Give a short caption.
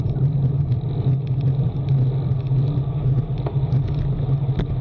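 Steady, loud wind rushing over the microphone of a camera on a road bike descending at speed, with a few brief clicks.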